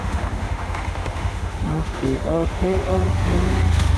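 Low steady rumble of a moving vehicle with wind on the microphone. People's voices call out briefly about halfway through.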